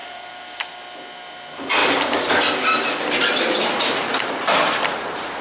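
Elevator doors of a 1982 Westinghouse hydraulic elevator sliding, starting suddenly about one and a half seconds in, with a sharp knock near four and a half seconds in.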